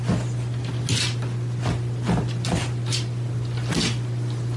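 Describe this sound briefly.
Beagle puppy pushing a plush pet bed across a wooden floor: scattered light taps and clicks of its paws and the bed on the floor.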